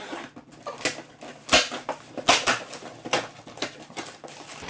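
Cardboard shipping box being opened: a box cutter slits the packing tape, then the cardboard flaps are pulled apart, with a run of sharp cardboard snaps and rustling.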